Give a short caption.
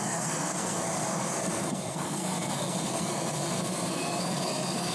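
Twin rear-mounted jet engines of an airliner running up to takeoff power, blasting the beach behind it.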